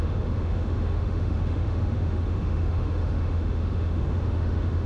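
Direct Fly Alto 100 light sport airplane's Rotax 912 engine and propeller running steadily, heard from inside the cockpit as a constant low drone on final approach.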